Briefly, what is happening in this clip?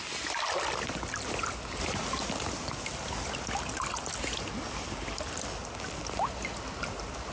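Shallow river water splashing and sloshing as a large salmon is handled and lifted in it.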